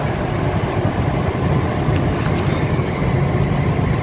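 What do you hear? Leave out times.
Steady rush of a Honda Civic's cabin blower on full speed over the idling 1.8-litre four-cylinder engine, heard inside the car. The A/C, with its newly replaced compressor, is taking its refrigerant charge and starting to cool.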